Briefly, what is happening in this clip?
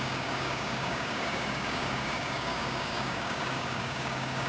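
Heavy diesel truck engines idling steadily, a loud even engine sound that holds unchanged throughout.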